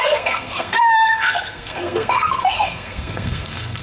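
Children's high-pitched squeals and shouts, in short sliding cries that are loudest in the first second and a half.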